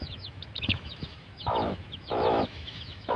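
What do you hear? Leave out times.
A brood of young chicks peeping continuously, many short, high, falling cheeps overlapping.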